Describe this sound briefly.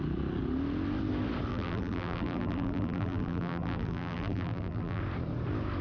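Motocross bike engines in a race, revving hard and repeatedly rising and falling in pitch as the riders shift gears and throttle on and off.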